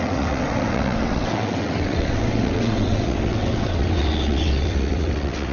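Diesel engines of heavily loaded trucks and a bus passing close by on a highway, a continuous low engine drone over tyre noise that is strongest as a large box truck goes past about three and a half to four and a half seconds in.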